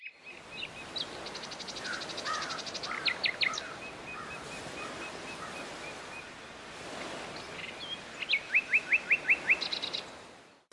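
Several songbirds singing over a steady rushing background noise, with a fast trill early on and a run of about six quick down-slurred notes near the end; the sound starts after a brief drop-out and cuts off abruptly shortly before the end.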